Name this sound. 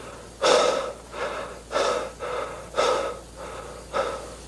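sobbing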